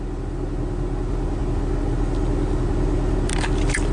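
Steady low hum of a car's running engine heard inside the cabin, with two short clicks near the end.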